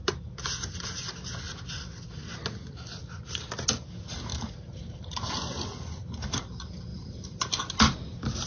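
Masking tape being peeled, pulled and pressed down by hand, in several hissing stretches of a second or so, with a few sharp taps, the loudest about seven and a half seconds in.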